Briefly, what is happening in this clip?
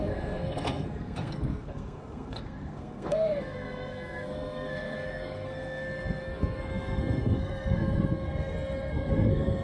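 Skyjack SJIII-3226 electric scissor lift raising its platform.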